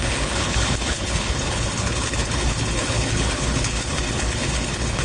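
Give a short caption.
Flux-cored arc welding arc crackling and sizzling steadily without a break as the wire burns in and spatters. One sharper crack stands out late on.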